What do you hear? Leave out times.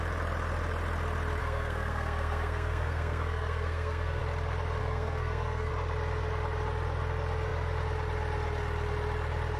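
Fiat 480 tractor's three-cylinder diesel engine running steadily under load while pulling a tine cultivator through the soil.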